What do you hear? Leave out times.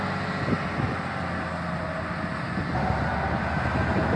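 Valtra tractor's diesel engine running under load as it pulls a forest trailer through mud.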